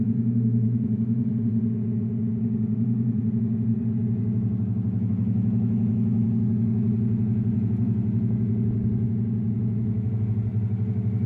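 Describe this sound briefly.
GMC Sierra pickup's engine pulling steadily at low revs in four-wheel-drive low range and first gear, with the wheels turning slowly to crawl the truck out of soft sand.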